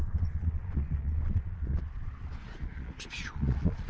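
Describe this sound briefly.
Wind buffeting the microphone in a heavy low rumble, with a dog's paws thudding on dry ground as it runs up close.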